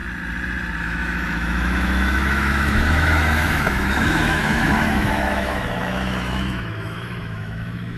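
Land Rover Discovery 1's engine running steadily as it drives through mud close past, growing louder to a peak about three to five seconds in and then fading as it pulls away up the bank.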